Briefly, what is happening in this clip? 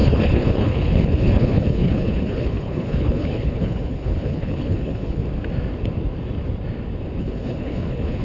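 Wind rushing over a helmet-mounted GoPro HD Hero's microphone as a bicycle moves along a road.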